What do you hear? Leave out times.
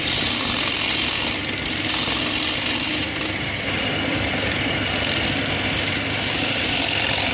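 A hand-held turning tool scraping and cutting the inside of a wooden bowl spinning on a lathe, a rough scraping hiss that comes and goes.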